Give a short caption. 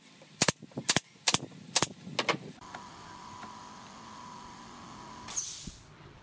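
Pneumatic brad nailer firing nails into pallet-wood boards: sharp snaps, dozens of them in quick irregular runs.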